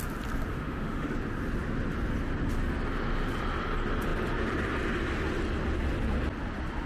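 Street traffic: a vehicle passing close by, its noise swelling in the middle and fading near the end, over a steady low rumble.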